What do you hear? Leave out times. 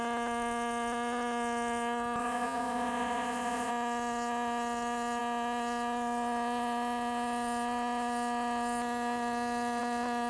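Air-driven Wasp concrete engraving tool running at a steady, high-pitched whine while engraving into concrete.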